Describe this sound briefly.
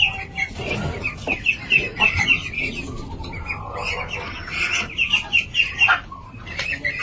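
Young white Muscovy ducks peeping.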